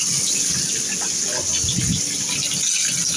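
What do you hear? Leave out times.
Marinated fish pieces shallow-frying in hot oil in a frying pan, a steady sizzle with small crackles.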